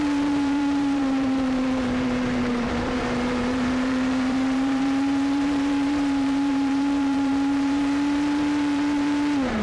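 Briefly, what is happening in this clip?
Suzuki Hayabusa Gen 2's 1340 cc inline-four engine running at steady cruising revs under way, heard from onboard with wind rushing past.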